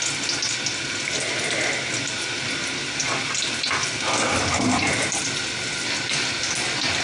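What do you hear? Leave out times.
Pancake batter frying in melted butter in a frying pan over medium heat: a steady hiss full of small crackles.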